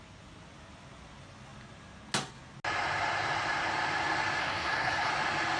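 A sharp click a little over two seconds in, then a steady rushing hiss that starts abruptly: a Cornell 1.8 L stainless steel electric kettle heating water.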